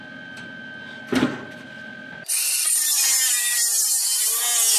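MIG welder running a stitch weld on 18–19 gauge sheet-steel body panels: a steady, loud hiss that starts suddenly about two and a half seconds in and keeps going. Before it there is a faint steady whine and a single click.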